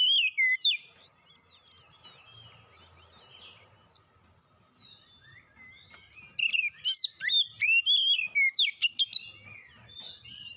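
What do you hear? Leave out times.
Oriental magpie-robin (kacer) singing loud bursts of whistled notes that sweep up and down.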